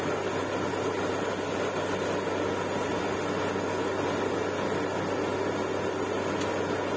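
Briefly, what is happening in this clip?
Truck-mounted borewell drilling rig running steadily while it drills, a loud continuous engine drone.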